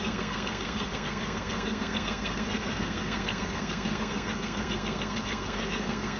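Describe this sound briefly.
Centre lathe running steadily with a constant hum while its compound rest is fed by hand, turning a taper on a metal workpiece.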